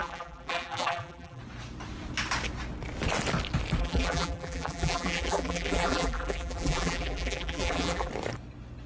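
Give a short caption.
Eggs being beaten with a fork in a bowl.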